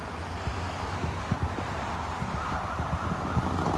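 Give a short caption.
Distant fireworks going off: a steady run of low booms and thuds.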